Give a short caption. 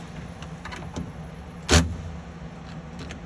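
Five sharp, separate knocks and clicks from handling a cordless drill with a nut-driver bit against a refrigerator's metal lower hinge bracket and its fittings.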